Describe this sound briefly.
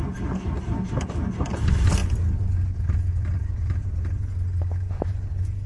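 Keys jangling and ignition clicks.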